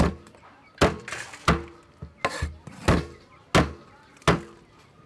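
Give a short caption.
A knife chopping raw chicken wings into pieces on a wooden chopping block.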